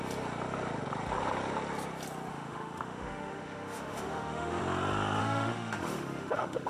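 Small single-cylinder motorcycle engine running, revving up about halfway through as the bike pulls away over grass, then easing back.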